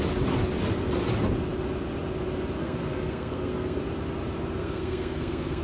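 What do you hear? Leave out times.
Hankyu train's sliding passenger doors at a station stop.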